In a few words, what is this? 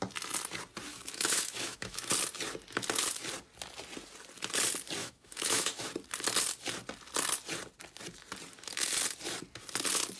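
slime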